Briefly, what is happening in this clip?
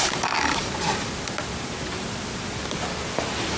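An Air Jordan 11 sneaker being handled and set down.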